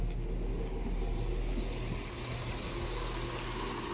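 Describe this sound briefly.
Class 168 diesel multiple unit running into the platform and drawing to a stop, its diesel engines running with a steady hum and its wheels rumbling over the rails.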